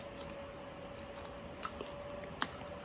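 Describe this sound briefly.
Close-miked chewing and crunching of crispy deep-fried pork knuckle skin and fresh lettuce.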